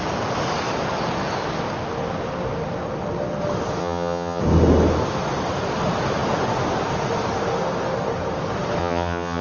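Sea surf washing steadily, with a faint steady hum and a single low thump about four and a half seconds in.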